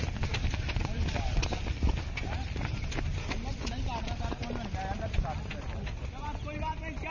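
Footfalls of several runners on a dirt track, an irregular rapid patter, with shouting voices in the background and a louder shout near the end.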